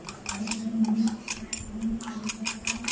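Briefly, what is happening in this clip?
Wire whisk beating a runny egg, milk and mashed-banana batter in a glass bowl.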